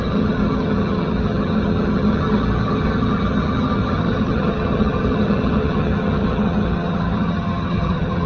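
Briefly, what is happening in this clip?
Aprilia Tuono motorcycle engine running at a steady cruise over a low rush of wind and road noise.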